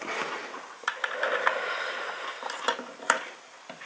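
Light handling noise of cables being plugged in and a small device being handled: several short sharp clicks, the clearest a little after three seconds, over faint rustling.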